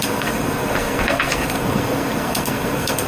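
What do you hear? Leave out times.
Metal tongs and a cutting blade clicking and tapping as hotteok pieces are cut and dropped into a paper cup. The clicks are sharp and irregular, about a dozen of them.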